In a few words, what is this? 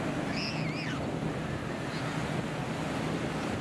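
propeller aircraft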